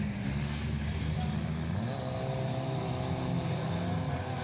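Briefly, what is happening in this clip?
Engines of several banger racing cars running and revving, loud and continuous, with pitch shifting up and down.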